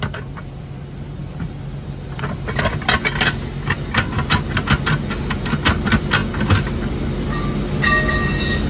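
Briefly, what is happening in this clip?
Metal clicks and clanks from a hand-built screw press working a truck tyre's bead off its steel rim, over a steady low machine hum.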